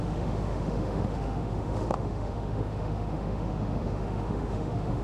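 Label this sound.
ambient noise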